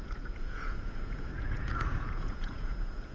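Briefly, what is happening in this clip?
Choppy water lapping and splashing right against a camera sitting at the water's surface, under a steady hiss of water and wind.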